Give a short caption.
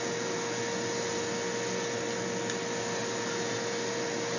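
EZTrim Drone trimming machine running: its motor spins the arm round the slotted bowl with a steady whir, an even pitched hum over an airy rush, unchanging throughout.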